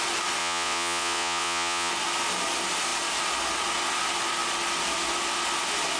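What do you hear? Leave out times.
84-inch Blanchard rotary surface grinder's abrasive wheel grinding a large flat metal plate under coolant: a loud, steady grinding hiss over a constant machine hum.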